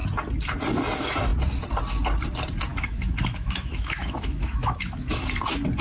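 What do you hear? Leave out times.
Close-miked eating of thick sauce-coated noodles: wet slurping and chewing, with many quick sticky mouth smacks and clicks.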